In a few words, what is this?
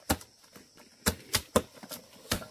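chopping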